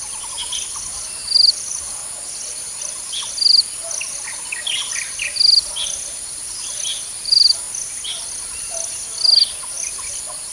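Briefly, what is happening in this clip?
Insect chorus.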